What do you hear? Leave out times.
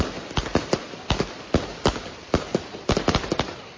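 A 1-inch firework cake (Volt 'Final Gold') firing a long volley of shots.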